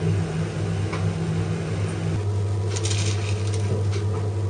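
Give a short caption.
A steady low hum, with faint rustling and light taps as grated cheese is piled onto baking paper on a metal oven tray.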